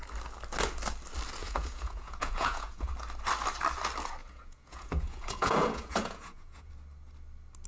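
Plastic shrink-wrap and a cardboard box of 2019-20 Upper Deck Trilogy hockey cards being opened by hand: crinkling and tearing of the wrap, rustling of the box and the card packs as they are pulled out. The loudest moment is a sharp crackle about five and a half seconds in, and the rustling stops about a second later.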